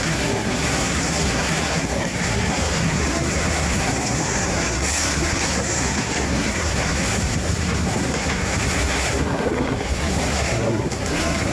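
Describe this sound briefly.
Metre-gauge steam locomotive 99 7240-7, a 2-10-2 tank engine, running along the track: a steady noise of wheels and running gear with frequent clicks from the rails.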